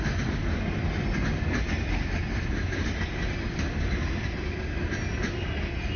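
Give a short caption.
Coal hopper cars of a freight train rolling past: a steady heavy rumble of steel wheels on rail, with scattered clicks as the wheels cross rail joints.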